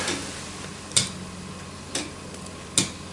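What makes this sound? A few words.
clock escapement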